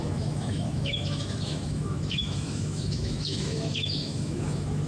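A small bird giving short, high chirps, about five of them roughly a second apart, over a low steady background hum.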